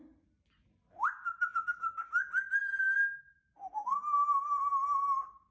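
African grey parrot whistling two long notes. The first swoops up quickly and then holds high with slight wavers. The second starts just after, lower, and is held steady.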